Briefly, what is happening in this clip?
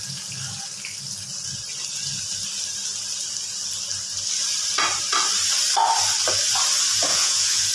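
Diced chicken, green capsicum and shredded cabbage sizzling steadily in a nonstick frying pan as they are stir-fried.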